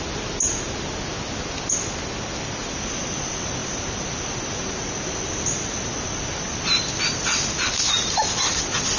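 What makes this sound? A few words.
insects and dogs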